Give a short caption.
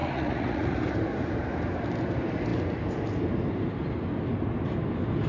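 Passing road traffic.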